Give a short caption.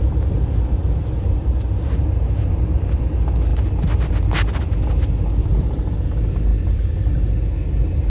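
Steady low rumble of a car driving slowly, heard from inside the cabin.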